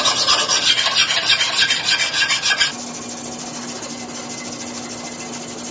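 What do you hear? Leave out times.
Hand file rasping across a Cuban link chain held on a wooden stick in a vise, in quick repeated strokes.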